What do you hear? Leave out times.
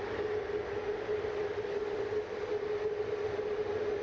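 Electric train running through the station: a steady whine over rolling noise.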